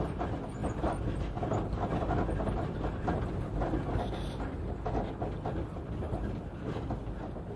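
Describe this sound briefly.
Moscow Monorail car running along its elevated beam, heard from inside the car: a steady low rumble of its rubber tyres with constant rattling and jolts.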